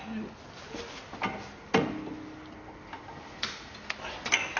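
Metal clanks and clicks of a breaker bar and 32 mm socket being fitted and worked on a car's front drive-shaft nut. There is one sharp knock about two seconds in with a brief metallic ring after it, and a run of quicker clicks near the end.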